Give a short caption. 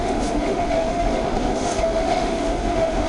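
Steady background hum with a few faint, soft clicks.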